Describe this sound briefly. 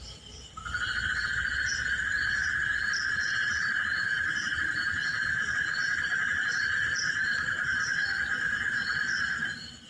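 Night-time insect chorus: crickets chirping in short repeated pulses.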